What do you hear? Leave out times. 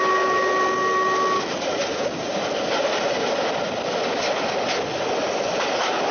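A train whistle holds a steady chord.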